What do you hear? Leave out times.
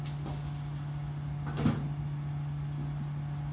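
Idling vehicle engine: a steady low hum, with a few sharp knocks and clunks through it.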